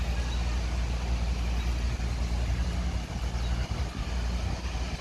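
Fountain water jets spraying: a steady rushing noise with a heavy low rumble.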